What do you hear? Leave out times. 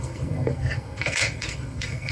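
Scattered plastic clicks and knocks as the two halves of a small wireless speaker's plastic housing are handled and pulled apart.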